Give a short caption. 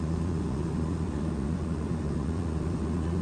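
Steady drone of an airliner in flight heard inside the passenger cabin: engine noise and rushing air with a constant low hum and no change in pitch.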